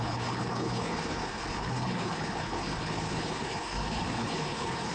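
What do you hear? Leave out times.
Off-road 4x4 SUV engine running at low revs, rising and falling in pitch as the truck crawls over rocks on a steep trail.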